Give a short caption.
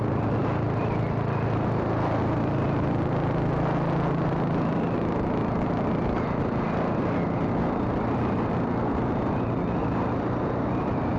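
Riding noise on a TVS Jupiter scooter: a steady rush of wind and road noise.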